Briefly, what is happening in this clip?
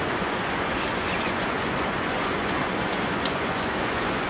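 Steady outdoor background noise, an even rumble and hiss, with a few faint, short, high chirps scattered through it.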